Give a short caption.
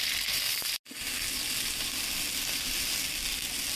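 Sliced onion and yellow bell pepper sizzling as they fry in a stainless steel pan, stirred with a silicone spatula.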